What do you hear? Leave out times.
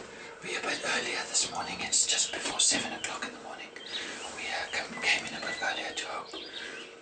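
A man talking in a low whisper, with hissy, breathy consonants.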